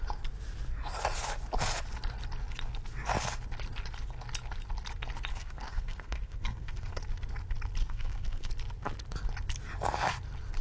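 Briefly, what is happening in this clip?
Close-up chewing and biting of food, with a handful of short crunchy bites scattered through, over a steady low hum.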